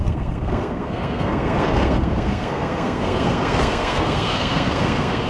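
Wind blowing hard and steadily over the microphone as a paraglider inflates and lifts off into flight.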